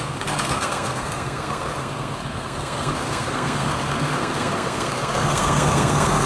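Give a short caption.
Detergent powder packing machine and its feed conveyor running.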